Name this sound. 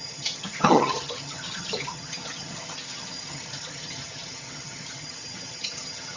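tap water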